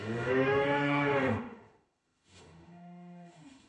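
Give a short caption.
Charolais cow mooing: one long, loud moo whose pitch rises and falls.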